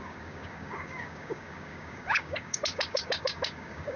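Wild birds calling at a feeding stump: a few soft, short calls, then a loud rising note about two seconds in followed by a quick run of about eight sharp chips, roughly eight a second.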